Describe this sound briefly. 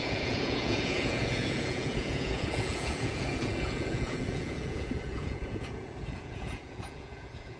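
Passenger train coaches rolling past on steel rails.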